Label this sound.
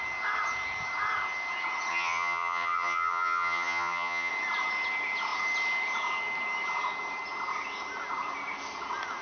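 birds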